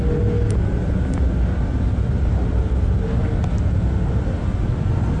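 Steady low background rumble of a large indoor exhibition hall, with a couple of faint clicks about half a second in.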